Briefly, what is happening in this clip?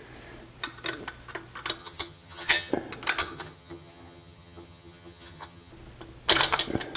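A wrench tightening nuts on the U-bolts that clamp pillow block bearings to a steel bicycle frame: scattered metallic clicks and short rattling runs of clicks.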